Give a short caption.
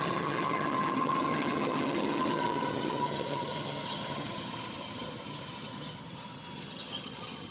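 Freight train of autorack cars rolling past with steady wheel clatter.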